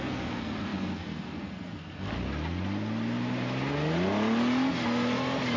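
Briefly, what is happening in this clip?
Jeep Wrangler TJ engine revving up and down on an off-road trail, its pitch rising and falling several times.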